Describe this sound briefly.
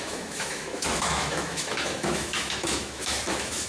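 A series of sharp knocks and thumps over a rustling, hissing background.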